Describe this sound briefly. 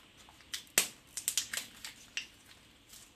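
Capsules being pressed out of a plastic-and-foil blister pack by hand: a scatter of sharp clicks and crackles as the foil pops.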